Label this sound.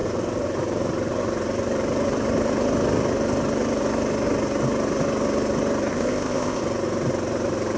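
motorcycle engine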